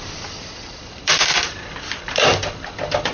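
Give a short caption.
Cordless drill-driver backing out motherboard screws in a computer case.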